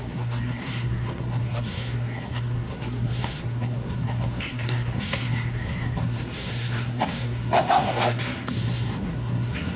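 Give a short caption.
Pen scratching across sketchbook paper in short drawing strokes, with a few louder ticks, over a low, evenly pulsing hum.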